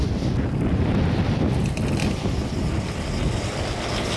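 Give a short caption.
Wind buffeting the microphone on a moving chairlift: a loud, dense low rumble.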